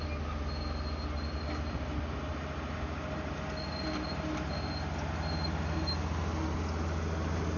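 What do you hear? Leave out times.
Bulldozer's heavy diesel engine working under load with a steady low drone, along with clatter and short, irregular high squeaks.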